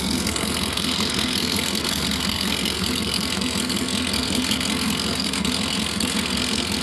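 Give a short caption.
383 stroker V8 idling through a 3-inch headers-back exhaust with Dynomax Ultra Flo stainless steel mufflers and dual tips, a steady pulsing idle.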